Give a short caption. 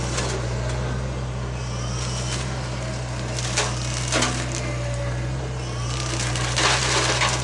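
Hedge cutter head on a 6-ton digger chewing into hedge branches.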